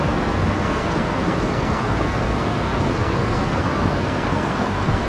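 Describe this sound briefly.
Flowing water of a cave stream, a steady, even rushing noise.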